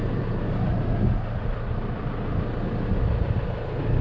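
Ursus C45 tractor's single-cylinder two-stroke hot-bulb engine running steadily at idle.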